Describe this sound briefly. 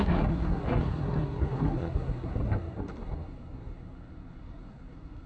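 Motorcycle engine and wind rush while the bike decelerates.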